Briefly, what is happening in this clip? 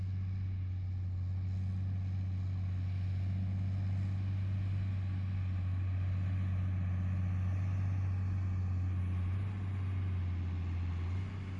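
New Holland T8050 tractor's diesel engine running steadily under load while pulling a disc harrow through stubble, a deep, even drone.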